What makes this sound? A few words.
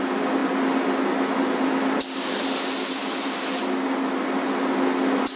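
spray gun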